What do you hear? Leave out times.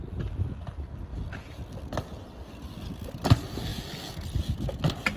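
Mountain bike rolling over an asphalt pump track: steady tyre noise with a few sharp knocks as it pumps over the rollers.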